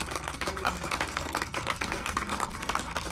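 Audience applauding: many hands clapping at an irregular, dense rate.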